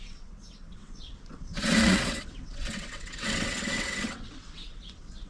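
Sewing machine running in two short bursts of stitching, the second about a second and a half long.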